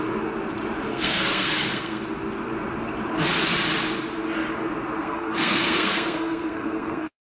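Pneumatic bottle-filling machine running with a steady hum, broken by a short hiss about every two seconds.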